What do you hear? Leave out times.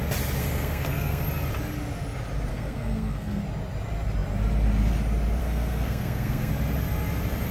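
Diesel engine of a semi truck loaded with barley, heard from inside the cab, pulling under load with its pitch stepping up and down as it shifts through the gears.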